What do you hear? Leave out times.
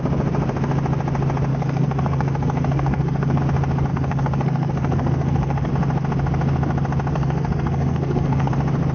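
Helicopter in flight, heard from inside the cabin: steady rotor and engine noise with a fast, even chopping pulse over a strong low hum.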